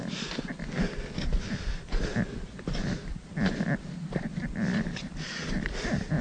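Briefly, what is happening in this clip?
Footsteps crunching in snow at a steady walking pace, with the hiker's heavy breathing close to the microphone.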